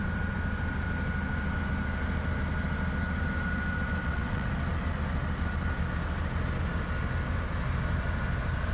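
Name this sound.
road roller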